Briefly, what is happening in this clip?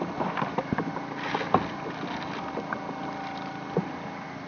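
Handline fishing from a small boat at sea.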